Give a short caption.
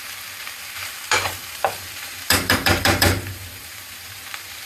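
Metal spoon stirring buckwheat in a non-stick frying pan over a faint sizzle of frying.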